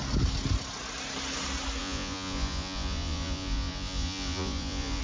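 1994 Honda Acty kei truck's small three-cylinder engine idling steadily, heard from inside the cab, with two dull thumps about half a second in.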